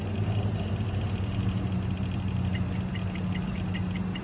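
A steady low hum or rumble, with a faint high tone and a few light ticks in the second half.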